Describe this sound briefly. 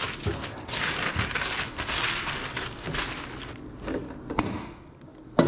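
Deli paper rustling and crinkling as hot dogs are wrapped, in two long spells, with a few sharp knocks and clicks of utensils handled at a stainless steel counter.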